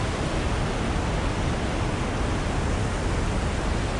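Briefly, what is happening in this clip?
Steady rushing of white-water rapids and waterfalls on the Iguazú River, an even, unbroken wash of water noise with a deep rumble beneath.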